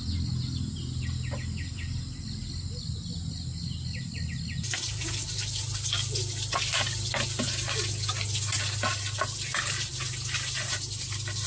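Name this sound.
running water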